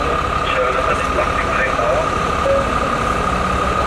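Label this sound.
fire engine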